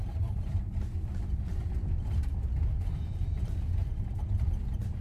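Renault Master van being driven, a steady low rumble of engine and road noise.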